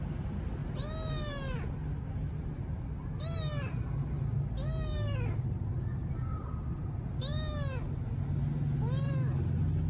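Young tabby kitten meowing loudly five times, each call rising then falling in pitch: hungry calls for food.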